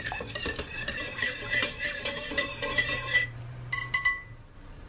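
A wire whisk stirring a thin liquid of yeast and warm water in a ceramic bowl, its wires clinking rapidly against the bowl's sides. The whisking stops about three and a half seconds in, followed by a few light taps around four seconds.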